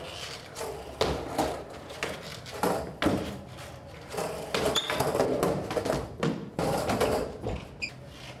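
Skateboard on a tiled floor: wheels rolling, with repeated sharp clacks and thuds as the board strikes the floor during tricks.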